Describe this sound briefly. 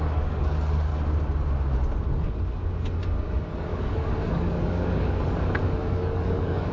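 Porsche 911's flat-six engine heard from inside the cabin at speed: a steady low drone.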